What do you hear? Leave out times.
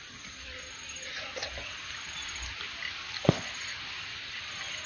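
Insects trilling outdoors: a high, pulsing chirp repeating in short bursts, over a soft hiss. Scattered sharp clicks and smacks from eating and handling a coconut-shell bowl break in.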